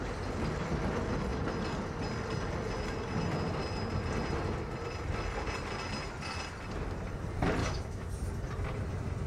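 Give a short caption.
Vintage vicinal (light-railway) tram running along its track, heard from on board: a steady low rumble of wheels on rail, with a few brief high tones here and there.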